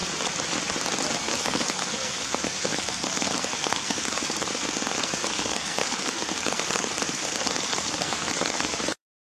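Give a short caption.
Heavy rain falling steadily, an even unbroken hiss throughout.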